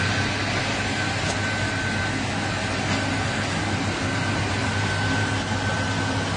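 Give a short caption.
Steady stovetop cooking noise.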